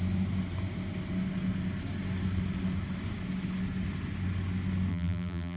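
Kubota M6040SU tractor's diesel engine running steadily under load as it pulls a heavy load of rice sacks along a muddy track, getting quieter about five and a half seconds in.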